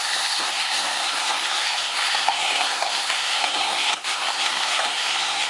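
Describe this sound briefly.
Okra, brinjal and pumpkin sizzling steadily in hot oil in a kadai, stirred with a steel spatula.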